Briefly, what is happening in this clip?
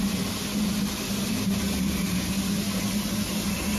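SNCF 141 R 2-8-2 steam locomotive standing with steam up: a steady hiss of escaping steam over a continuous low hum.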